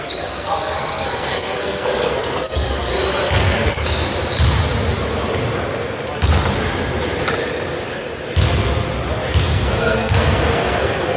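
A basketball bouncing on the court floor, a series of irregular thumps, with players' voices around it.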